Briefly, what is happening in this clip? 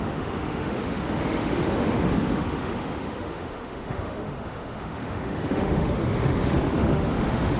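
Surf breaking on the beach.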